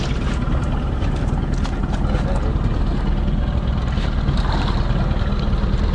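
A hooked fish splashing at the surface as it is lifted out of the water at the start, then scattered knocks and taps as it is handled on the boat's deck. Under it all is a steady low rumble from the boat and wind on the microphone.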